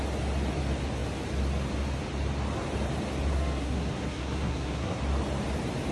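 Air-resistance rowing machine's fan flywheel whooshing steadily as it spins, swelling with each pull of the handle.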